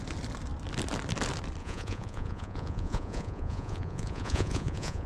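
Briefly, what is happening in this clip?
Plastic bags and snack wrappers crinkling and rustling as food is handled, in irregular crackly bursts, with a steady low rumble underneath.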